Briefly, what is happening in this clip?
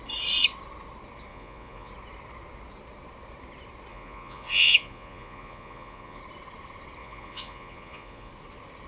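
Great horned owl giving harsh, hissing screeches.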